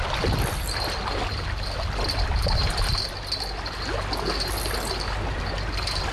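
River water trickling and lapping, with a few light splashes as a hooked fish is drawn in close.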